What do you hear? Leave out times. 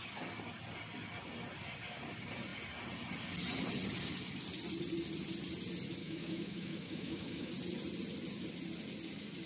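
Paper-roll production line machinery running.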